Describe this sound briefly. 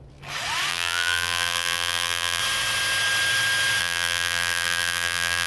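Corded electric drill driving a drill-powered pump to circulate coolant through an electric drive unit for a leak test.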